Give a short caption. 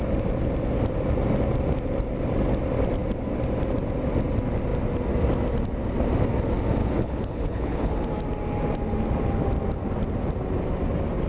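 Parallel-twin motorcycle engine running under way, with a steady rush of wind noise.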